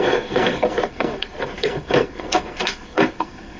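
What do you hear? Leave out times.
Screwdriver fastening a monitor arm's mounting plate to the back of a monitor: faint, irregular clicks and ticks of the driver and screws. A few louder clicks stand out.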